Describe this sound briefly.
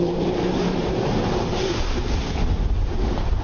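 Yamaha jet ski engine running hard at speed across the water, a steady drone with a shifting whine, under a heavy low rumble of wind on the microphone.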